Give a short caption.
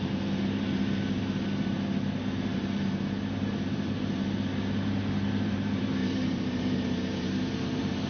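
Demolition excavator's diesel engine running under changing load while its hydraulic grab crushes and tears apart the brick and timber of an old house.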